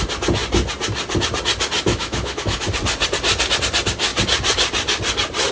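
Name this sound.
paintbrush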